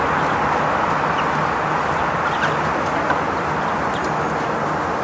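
Steady outdoor background noise, with a few faint, short, high ticks scattered through it.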